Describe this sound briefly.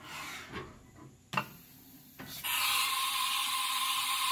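Haas vertical milling machine cycling through tool changes with its umbrella tool changer.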